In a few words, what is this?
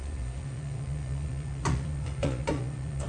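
machine hum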